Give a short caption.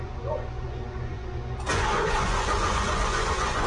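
1991 Ford LTD Crown Victoria's V8 being cranked on a run-down battery.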